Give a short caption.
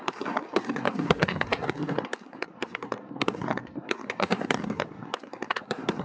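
Professional fireworks display: shells bursting in a dense, unbroken run of sharp bangs and crackles.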